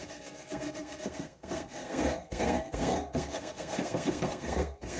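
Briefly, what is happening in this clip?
Steel wool scrubbing a metal oven rack in a sink.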